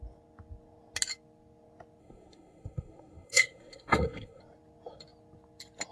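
Glass sauce jar clinking as it is handled and set down on the table: several short, sharp clinks, the loudest a little over halfway through, over a faint steady hum.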